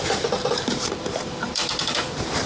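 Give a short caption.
Hands fitting small parts and fuel-line tubing on a motorcycle: scattered light clicks, taps and rustles over a faint steady hum.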